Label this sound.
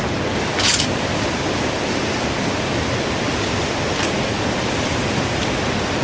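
palm leaves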